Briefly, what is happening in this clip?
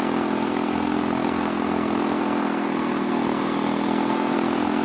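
Briggs & Stratton Animal single-cylinder engine of a quarter midget race car, heard from on board.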